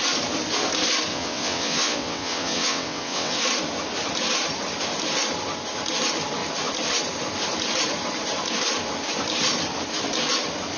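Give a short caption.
Bag-packaging machine fitted with a Savema SVM 32 intermittent thermal transfer overprinter, running in a regular cycle.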